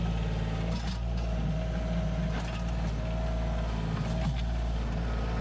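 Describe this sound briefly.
Compact tractor's diesel engine running steadily while the front loader digs with a stump bucket.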